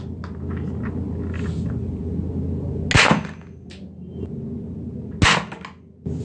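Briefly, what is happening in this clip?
Plastic toy pump-action shotgun firing.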